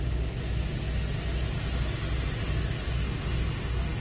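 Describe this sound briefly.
A semi truck's diesel engine idling, heard from inside the cab: a steady low hum with an even pulse.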